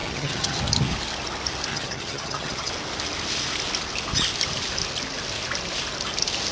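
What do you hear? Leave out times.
Outdoor garden ambience.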